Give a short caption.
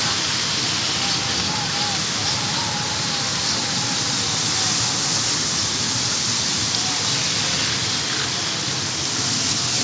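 Steady rushing wind, with a faint wavering howl rising out of it now and then.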